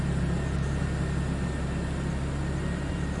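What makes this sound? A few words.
engine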